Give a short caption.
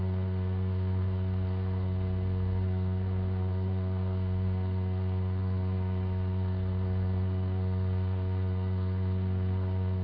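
Steady electrical mains hum with a buzzy edge, unchanging, with no other sound heard over it.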